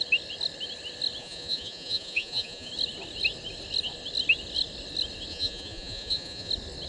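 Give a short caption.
Night chorus of crickets and other insects.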